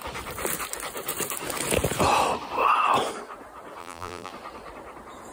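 Dog panting, the breaths clearest around the middle, over faint rustling.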